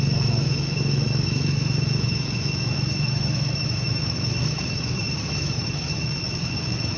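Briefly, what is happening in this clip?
A steady, high-pitched insect drone, one unbroken tone with overtones, over a low outdoor rumble.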